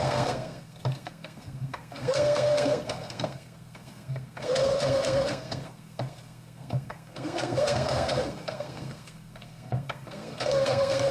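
Small electric home sewing machine stitching knit fabric in five short runs of about a second each, with pauses between them.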